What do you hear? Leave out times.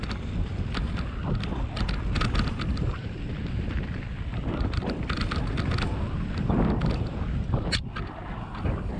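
Wind buffeting the camera microphone as a mountain bike descends a dirt trail at speed, with the tyres rolling over the dirt and the bike knocking and rattling over bumps.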